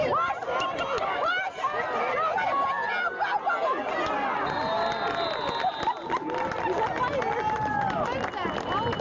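Crowd of sideline spectators chattering and calling out, several voices overlapping.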